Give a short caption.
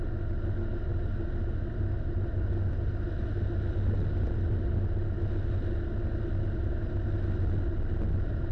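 Harley-Davidson V-twin engine running steadily at cruising speed, heard through a camera mounted on the bike.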